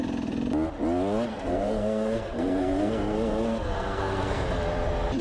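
Two-stroke enduro motorcycle engine being revved hard off-road. Its pitch climbs and drops back several times as the throttle is worked and gears change.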